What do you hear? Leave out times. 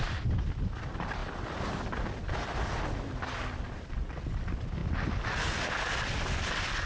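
Wind buffeting the microphone of a camera carried by a skier moving downhill, under the hiss and scrape of skis on packed snow that swells and fades with the turns.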